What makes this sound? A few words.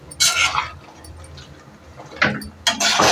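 spatula stirring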